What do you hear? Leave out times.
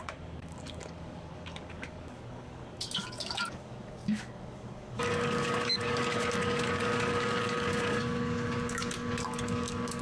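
Liquids poured into steel bowls: oil and a tub of raw egg yolks sliding out, with small clinks against the metal.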